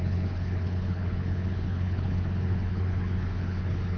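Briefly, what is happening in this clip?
Car cruising at a steady speed on a motorway, heard from inside the vehicle.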